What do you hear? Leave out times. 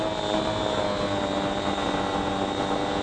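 Racing motorcycle engine at race pace, its pitch rising hard through the gears and dropping back under braking and downshifts.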